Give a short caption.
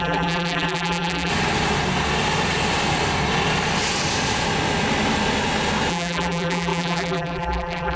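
Engines of off-road vehicles running in deep snow: a Mitsubishi L200 pickup driving into the snow bank beside the road.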